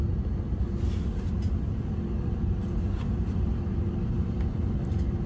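Room tone: a low steady rumble with a faint steady hum, broken by a few faint clicks.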